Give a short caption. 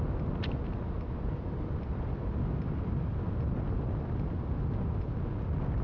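Bicycle riding along a crushed-stone trail: a steady low rumble of the tyres rolling over the surface, mixed with wind buffeting the microphone.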